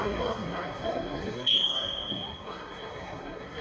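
Background chatter of many voices in a gym, with one short, loud, steady whistle blast about one and a half seconds in: a referee's whistle starting the wrestlers from the kneeling referee's position.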